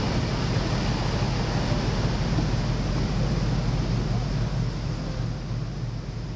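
Passenger boat's engine running with a steady low drone under the rush of churned water along the hull, the sound fading out near the end.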